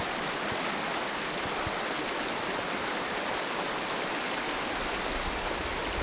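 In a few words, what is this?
stream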